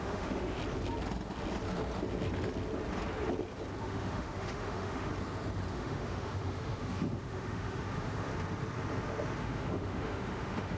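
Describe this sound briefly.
Amtrak Northeast Regional passenger train riding along the rails, heard from inside the car: a steady low rumble with a few faint clicks.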